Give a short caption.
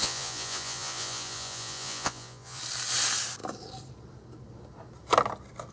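Small utensils clicking and tapping against tiny clear plastic moulds and a toy pan.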